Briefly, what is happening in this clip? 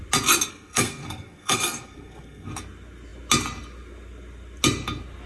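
A spoon stirring semolina porridge in a pot, clinking and knocking against the pot at uneven intervals.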